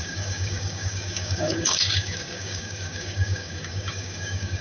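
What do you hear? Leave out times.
A pan of tofu and bottle gourd soup boiling and bubbling.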